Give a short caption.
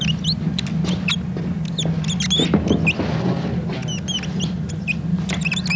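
A run of quick, squeaky chirps over a steady low hum.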